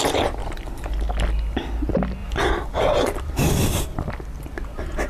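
Close-miked wet eating sounds: a mouth biting and sucking at a soft yellow jelly ball, then fingers squishing and pulling it apart, in short noisy bursts with small clicks.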